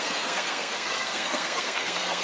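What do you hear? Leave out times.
Shallow rocky stream rushing over stones, a steady wash of water.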